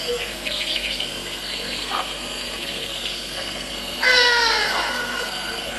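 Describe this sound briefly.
Birds calling in the bush: many overlapping chirps and whistles.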